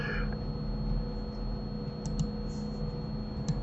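A few faint computer-mouse clicks: two in quick succession a little past halfway, then one more near the end, over a faint steady electrical hum.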